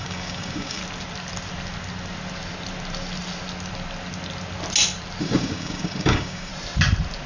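Wooden spatula stirring thick beef kurma stew in a coated frying pan, with a soft steady simmer underneath. In the last few seconds there are about four sharp knocks and clatters of wood on the pan.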